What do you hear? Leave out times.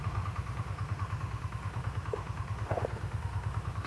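A small engine running steadily, with a fast, even low beat and a few faint ticks over it.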